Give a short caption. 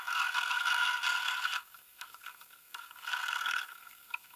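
Scraping, rattling and sharp knocks heard through an underwater fishing camera's housing as the camera is jostled and dragged about on the bottom.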